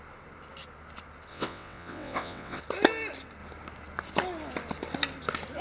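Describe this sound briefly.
Tennis-court ambience.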